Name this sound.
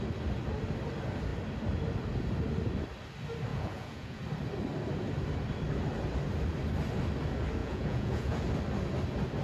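freight train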